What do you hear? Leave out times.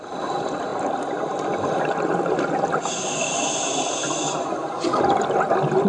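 Scuba diver breathing through a regulator underwater.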